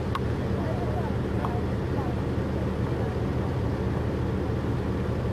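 A low, steady engine hum, with faint voices in the background and a single sharp click a little under half a second in.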